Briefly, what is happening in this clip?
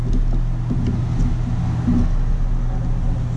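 A steady low mechanical hum with a rumble underneath, with a few light clicks from handling small laptop parts.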